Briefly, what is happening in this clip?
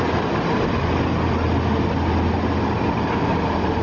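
Diesel engines of large passenger river launches running at speed, a steady loud drone with a low hum underneath, mixed with the rush of churning water.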